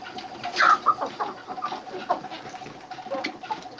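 A flock of young Silkie chickens calling while they feed: scattered short peeps and soft clucks, the most prominent about a second in.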